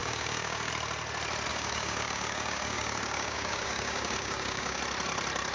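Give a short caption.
Tractor engine running steadily at low speed while towing a loaded wooden trailer.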